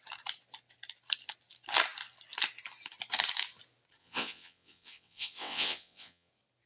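Foil trading-card pack wrapper being torn open and crinkled by hand, a run of irregular crackles that stops about six seconds in.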